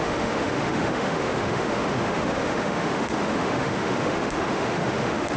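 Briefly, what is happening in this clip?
Steady rush of a shallow river running over rocks.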